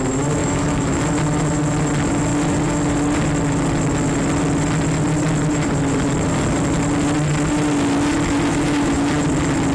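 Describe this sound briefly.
Motor and propeller of a radio-controlled FPV aircraft, recorded by the camera on board, running loudly and without a break, its pitch rising and falling as the throttle changes. A thin, steady high whine runs alongside.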